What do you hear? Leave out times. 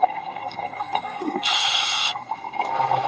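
Scuba diver breathing underwater through a regulator.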